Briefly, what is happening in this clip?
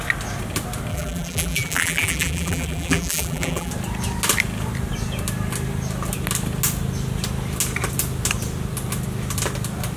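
A metal spoon clinking and scraping now and then against ceramic bowls while duck egg yolks are spooned out.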